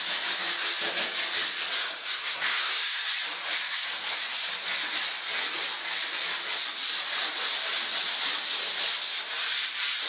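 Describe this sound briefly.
Hand sanding a bare plaster wall, stripped of its wallpaper, with a folded sheet of sandpaper.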